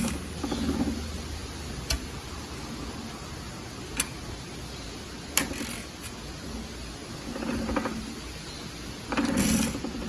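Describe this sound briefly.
Scattered metallic clicks and short clatters from hands working on a stopped 1920 Hercules-built Economy stationary gas engine. They come at uneven intervals, with several sharp single clicks between them.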